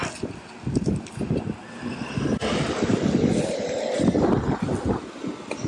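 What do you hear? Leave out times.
Wind buffeting the phone's microphone: an irregular, gusty low rumble that rises and falls through the whole stretch.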